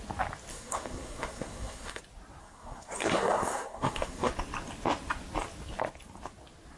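Close-miked eating sounds of a mouthful of Korean bibimbap and kimchi soft-tofu stew: wet chewing with small crisp crackles, a longer noisy mouthful about three and a half seconds in, and a couple of sharp clicks near the end.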